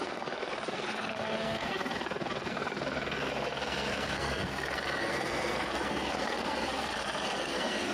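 A rally car's engine revving hard through the gears as it runs along the stage, dipping in the middle and climbing again near the end, over the steady chop of a helicopter overhead.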